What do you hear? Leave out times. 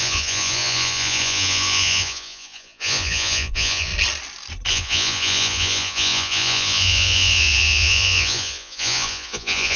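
Angle grinder with a twisted-wire cup brush running against the rusty steel blade of a spade, scrubbing off rust, with a steady whine over a high hiss. The sound cuts out abruptly several times, and each time the grinder comes back running on the steel.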